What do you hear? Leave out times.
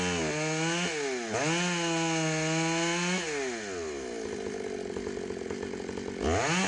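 Chainsaw cutting into the trunk to fell a tree, revved up to full throttle for several long cuts and dropping back to idle between them.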